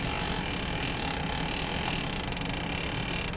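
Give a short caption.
Bicycle drivetrain turning: the chain runs over Rotor Q-Rings chainrings and past the SRAM Rival AXS front derailleur.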